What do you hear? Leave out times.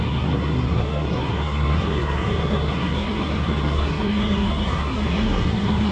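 John Deere 4020 tractor's six-cylinder engine running steadily under load, heard from inside the cab while it tows a chain harrow over the field.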